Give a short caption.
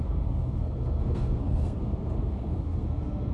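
Volvo B8L double-decker bus with its Volvo D8K-350 diesel running on the move, heard from on board: a steady low engine and road rumble with a few light rattles and clicks.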